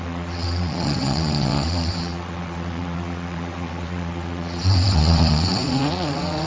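A person in deep sleep snoring on their back with mouth open, throat and uvula vibrating: two long snores, about half a second in and about four and a half seconds in, the second louder and longer. A steady low hum runs underneath.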